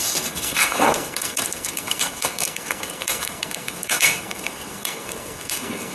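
Plastic back cover of a Samsung Galaxy S II being handled and snapped back onto the phone: a run of small irregular plastic clicks and taps, the loudest a little after four seconds.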